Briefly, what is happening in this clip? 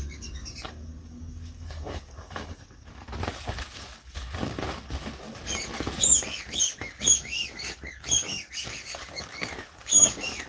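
Inflatable vinyl bunnies squeaking as they are rubbed and squeezed by hand.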